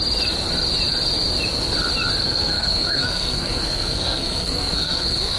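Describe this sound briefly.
Crickets chirring in a steady, continuous high trill.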